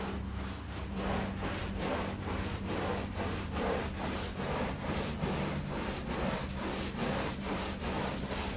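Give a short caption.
Stiff-bristled push brush scrubbing a wet, soapy rug in rapid back-and-forth strokes, a steady scratchy rubbing.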